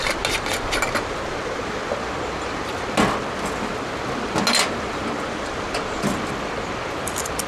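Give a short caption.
Scattered clinks and knocks of objects being handled.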